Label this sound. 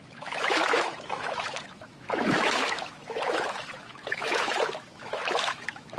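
water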